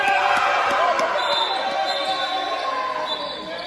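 Indoor basketball game sounds: a basketball bouncing on the wooden court while players' and spectators' voices carry through the sports hall. The overall noise eases off gradually.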